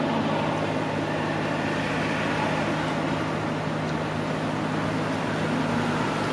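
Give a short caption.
Road vehicle noise: a steady low engine hum under a wash of traffic sound that swells and fades a few times.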